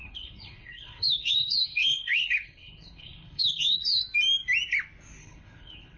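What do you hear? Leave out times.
Oriental magpie-robin singing: two loud runs of quick, sliding whistled notes.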